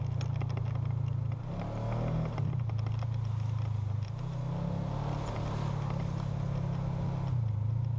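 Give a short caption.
Side-by-side UTV engine running under way, its pitch dropping and picking up again several times as the throttle is eased off and reapplied. A few sharp knocks and rattles come through over the engine.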